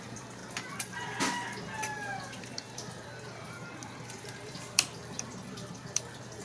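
Small sharp clicks and ticks of a screwdriver and wire being worked along the metal edge of a TV's backlight panel, over a steady low hum. About a second in, a distant pitched call sounds for about a second and slides down in pitch.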